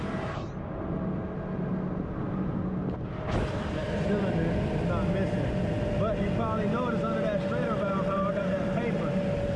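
Ford V8 engine idling steadily, with a constant low hum and a steady mid-pitched whine. The engine is running on a cylinder whose blown-out spark-plug hole has been sealed with JB Weld.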